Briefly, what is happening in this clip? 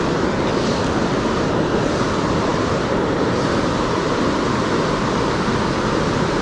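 Steady rush of river water flowing.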